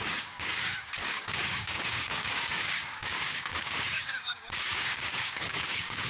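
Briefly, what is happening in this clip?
Firecrackers packed in a burning Ravana effigy going off in a dense, rapid string of crackling bangs.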